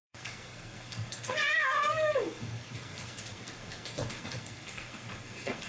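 A house cat meows once, about a second in: a single call of about a second that drops in pitch at the end. Light clicking of laptop keys follows over a steady low room hum.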